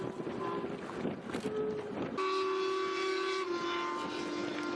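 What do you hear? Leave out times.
Paddle steamer's steam whistle sounding a chord of steady tones.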